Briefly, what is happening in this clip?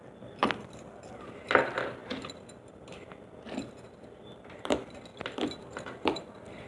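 Slime being squished and poked by hand, making irregular short clicks and pops.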